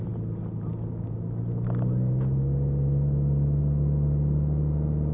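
Car engine and road noise heard from inside the cabin, a steady hum. About two seconds in, the engine note climbs and gets louder as the car picks up speed.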